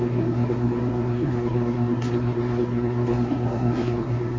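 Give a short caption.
Steady electrical hum of a running appliance motor.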